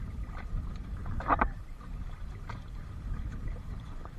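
Wind buffeting the microphone over sea water lapping among shoreline boulders, with a few small clicks and a brief louder sound about one and a half seconds in.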